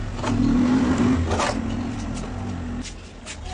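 A low, steady engine hum that fades about two and a half seconds in, with scattered clicks and knocks over it.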